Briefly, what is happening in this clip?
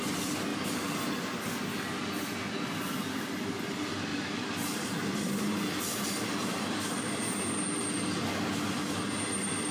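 Double-stack container well cars of a freight train rolling past at steady speed, their steel wheels clattering and rumbling on the rails.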